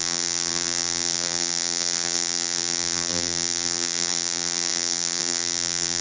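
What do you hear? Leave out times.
Vertical machining centre (VMC) running, giving a steady high hiss over a faint low hum.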